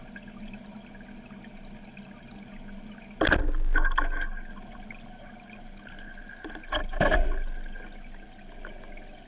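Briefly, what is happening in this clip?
Underwater recording of a wooden roller speargun being fired at a target.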